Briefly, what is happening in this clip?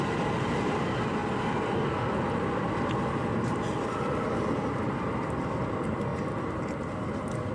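Train running at the station platform, loud and steady throughout, with a held high whine over the wheel noise.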